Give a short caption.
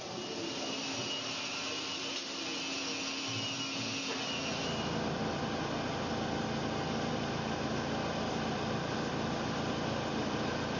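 A steel tender wheelset rumbling and ringing as it is rolled by hand along workshop rails.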